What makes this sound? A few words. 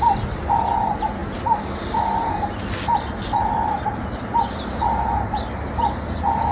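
dove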